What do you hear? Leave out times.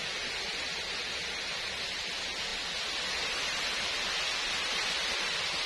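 Steady outdoor background hiss, brightest in the upper-middle range, with no distinct events.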